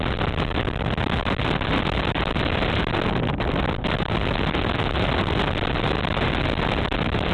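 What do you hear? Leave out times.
Loud, steady rush of air moving through a round metal chute, running without a break.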